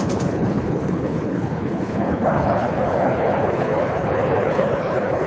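Su-35 fighter jet on afterburner, heard from the ground as a steady, noisy rumble, with a higher tone building in near the end.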